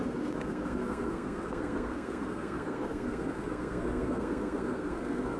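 Steady rushing background noise with no clear tone or rhythm.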